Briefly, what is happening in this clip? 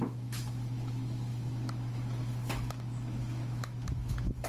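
A fork clicking and scraping against a plastic tub of white chocolate as it is stirred and mashed in a double boiler: a string of sharp, irregular clicks. A steady low hum runs underneath.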